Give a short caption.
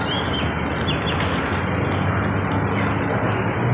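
Outdoor ambience: faint footsteps on paving stones, with a few birds chirping faintly in the background.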